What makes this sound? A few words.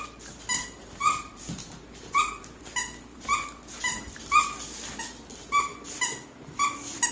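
dog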